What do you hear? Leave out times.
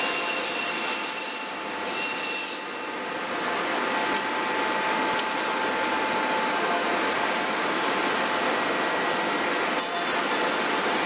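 Steady, loud running noise of a 16-ton hydraulic closed-die forging hammer and its hydraulic system, with several whining tones held throughout.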